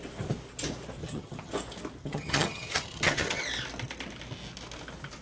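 Irregular clicks and knocks of a door being handled and opened, with a short squeak about two and a half seconds in and a falling squeak just after.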